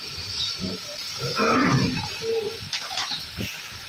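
Hot oil sizzling faintly in a wok where pithe are deep-frying, with a faint voice-like sound about halfway through.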